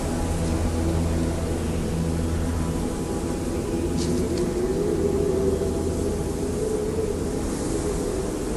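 Steady low hum of a car driving, with a tone that rises slightly about four and a half seconds in.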